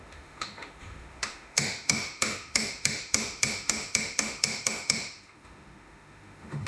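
Hammer striking a battery terminal clamp to force it down onto the battery post: a few taps, then a quick even run of about a dozen metallic strikes, roughly three a second, each with a short ring, and one last knock near the end.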